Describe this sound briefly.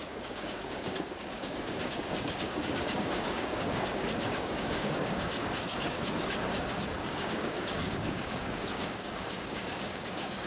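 Steel passenger carriage of a steam-hauled train running along the track, heard from an open window: a steady loud rumble and rattle of wheels on rails.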